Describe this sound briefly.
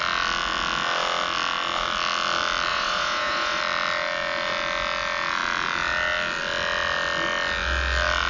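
Heiniger cordless animal clipper running with a steady hum as its blade shaves through a dog's matted coat.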